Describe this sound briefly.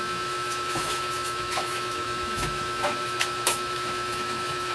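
A steady electrical hum made of two constant tones, a low one and a higher one, with a few faint clicks and brief soft rustles.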